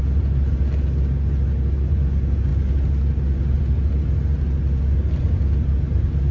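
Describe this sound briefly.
Scania Irizar Intercentury coach driving, heard from the passenger cabin: a steady low engine drone with road and tyre noise.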